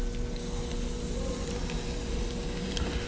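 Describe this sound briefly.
Low, steady electrical hum from the hot-wire foam cutter setup.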